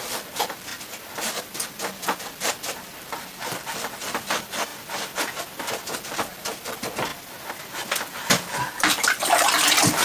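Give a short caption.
Hand scrubbing of the soaped evaporator coil fins of a split air conditioner's indoor unit: a run of short irregular scrubbing strokes.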